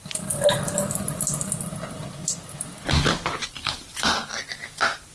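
Soaking water pouring out through the holes in the plastic lid of an upturned instant-noodle pot into a sink for about three seconds. Three sharp knocks follow as the pot is handled.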